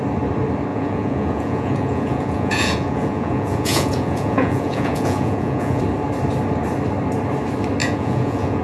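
Eating by hand from ceramic plates: a handful of short, light clicks and clinks of fingers and food against the dishes, over a steady background noise.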